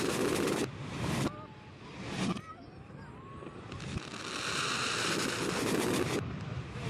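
Aerial fireworks heard played backwards: each burst comes as a swelling rush of crackle and rumble that stops sharply instead of decaying. Several of these come in turn, the longest building through the middle and cutting off about two thirds of the way in.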